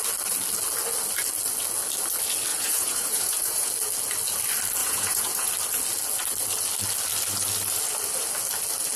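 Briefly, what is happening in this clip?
Batter-coated chicken pieces deep-frying in hot oil in a frying pan: a steady sizzling hiss scattered with crackles and pops as more pieces go into the oil.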